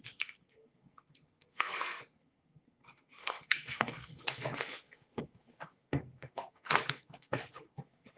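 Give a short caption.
Cardboard trading-card box and foil hockey card packs being handled.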